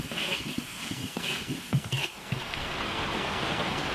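Metal ladle scraping and knocking against an iron wok as stir-fried shredded pork is scooped out, several sharp clinks over the first two and a half seconds. After that only a steady, even hiss of rain remains.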